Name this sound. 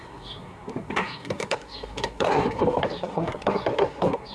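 car spoiler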